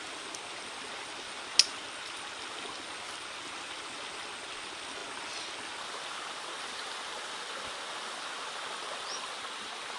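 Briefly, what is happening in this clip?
Pot of sour fish soup at a rolling boil: a steady bubbling hiss.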